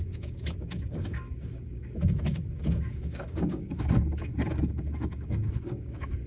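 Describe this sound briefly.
Scattered clicks, clinks and knocks of objects being handled, over a steady low hum.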